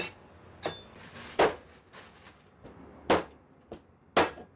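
Meat cleaver chopping a roast chicken into pieces on a cutting board: about six sharp knocks at uneven spacing, three of them loud.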